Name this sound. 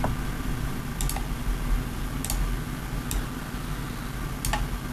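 computer mouse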